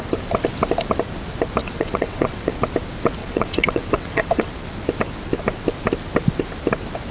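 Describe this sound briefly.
Underwater ambience over a shallow seagrass bed.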